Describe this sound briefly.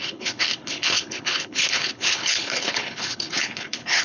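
Foam board rubbing and scraping as a foam canard is worked through the slots cut in a foam board fuselage.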